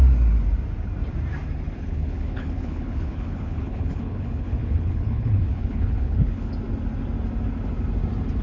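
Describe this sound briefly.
Steady low rumble of an engine running.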